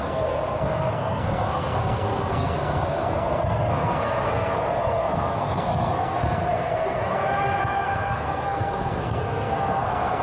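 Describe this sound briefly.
Game sounds echoing in a large gym: overlapping voices of players and a few ball thumps on the court.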